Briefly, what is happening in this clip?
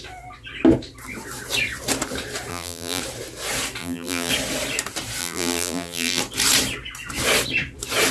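A cloth rag rubbing cold wax medium into watercolour paper mounted on a birch wood panel, in repeated short scratchy strokes.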